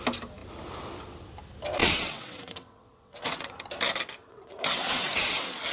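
Brute Force firewood bundler wrapping stretch film around a bundle of split firewood: the wrap ring turns the film roll around the bundle in several spurts, run by a foot pedal, with the film rustling as it pulls off the roll.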